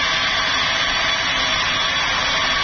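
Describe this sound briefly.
Band sawmill running steadily, its blade sawing lengthwise through a meranti log.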